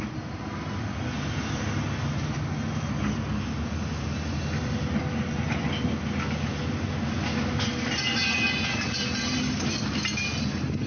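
Hidromek 310 LC crawler excavator's diesel engine running steadily under hydraulic load as the machine swings and digs. In the last few seconds the bucket scrapes and clatters through broken concrete rubble.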